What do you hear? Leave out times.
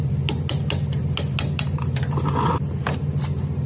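Hand work on a semi truck's front drum brake: metal parts and hand tools clinking, tapping and knocking at irregular moments over a steady low hum.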